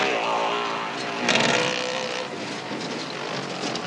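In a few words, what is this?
dirt bike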